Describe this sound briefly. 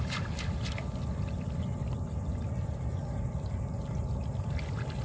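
Water trickling around a small boat as a fish trap is emptied.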